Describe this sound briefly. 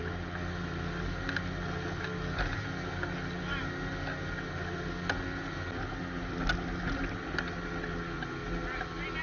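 Motorboat engine running steadily at speed while towing a tube, its pitch wavering a little, over the rush of the wake and wind.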